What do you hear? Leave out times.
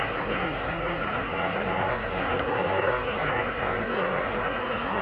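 BMW E46 M3's straight-six engine running under load with tyre and road noise, heard inside the cabin.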